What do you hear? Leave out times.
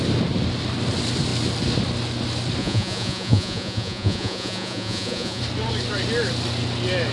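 Tour boat under way: its engine runs with a steady low hum beneath wind buffeting the microphone and water rushing along the hull.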